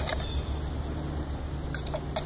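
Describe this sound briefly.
Metal tongs clinking against a metal mixing bowl and plates as salad is served out: a handful of scattered light clinks.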